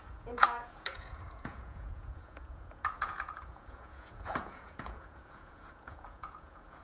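Scattered clicks and knocks of a rifle and shooting gear being handled as the shooter gets off a folding chair and moves into a prone position, with a sharper knock about half a second in.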